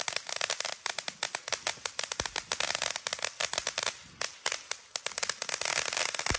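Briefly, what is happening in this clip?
Blue Dragon 'Ghost Rider' firework firing shot after shot: dense, continuous crackling throughout, with a few deeper thumps as shots launch and break.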